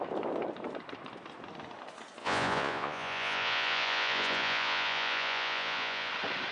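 Fireworks going off: crackling at first, a sharp bang about two seconds in, then a long steady hiss that slowly fades.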